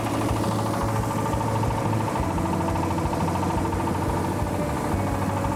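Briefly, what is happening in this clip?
Single-cylinder diesel engine running steadily under load, driving a husk-free rice mill that is milling paddy into white rice. A fast, even knocking beat from the engine with a steady whine from the mill above it.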